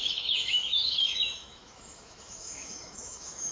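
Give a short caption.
Birds chirping outdoors.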